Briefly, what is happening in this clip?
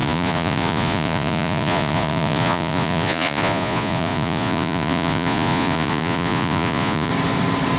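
Komatsu PC200LC hydraulic excavator's diesel engine running steadily as it works a brick wall down, with a few sharp knocks of brick and bucket.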